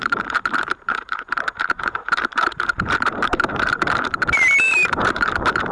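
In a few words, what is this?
dog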